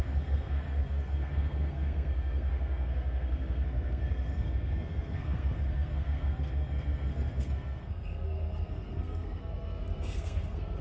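Diesel freight locomotive engine idling: a steady, low throbbing rumble that eases a little about eight seconds in. A brief hiss sounds about ten seconds in.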